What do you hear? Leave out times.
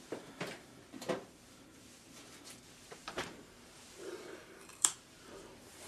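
Small handling sounds at a kitchen counter: scattered light clicks and knocks.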